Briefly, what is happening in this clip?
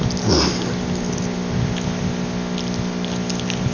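Miniature pinscher puppy chewing and crunching popcorn, heard as scattered small clicks and crackles.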